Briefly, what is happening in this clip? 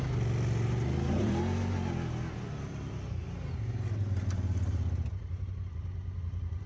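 Honda Talon 1000R side-by-side's parallel-twin engine running under load on a dirt trail, heard from the driver's seat, its pitch rising and falling with the throttle.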